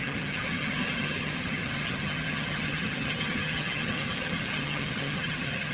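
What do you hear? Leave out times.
Heavy diesel construction machinery running steadily, with a few light knocks here and there.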